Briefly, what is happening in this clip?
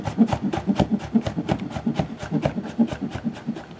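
Chef's knife slicing dryad's saddle (pheasant back) mushroom on a plastic cutting board.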